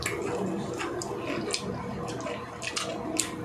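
Close-up wet mouth sounds of someone eating rice and vegetables by hand: chewing with lip smacks and small tongue clicks, about two or three a second.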